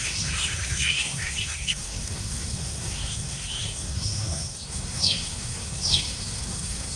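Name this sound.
birds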